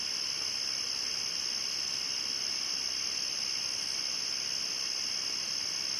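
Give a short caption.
Late-summer night insect chorus of crickets: a steady, unbroken high-pitched trilling.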